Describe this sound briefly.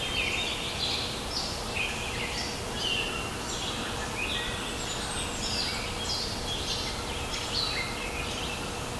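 Many songbirds calling and singing at once: a dense chorus of short, high chirps and trills, over a faint steady hum and a low background rumble.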